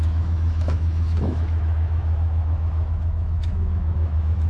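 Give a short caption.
Tow truck's engine idling with a steady low drone, with a few light clicks and knocks over it.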